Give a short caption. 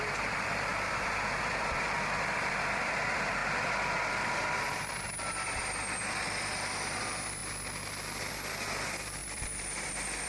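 Heavy military vehicles driving on a dirt track, seen one after another: an articulated tracked carrier, a six-wheeled cross-country truck and a Bandkanon 1 tracked self-propelled gun. A steady mix of engine and running noise.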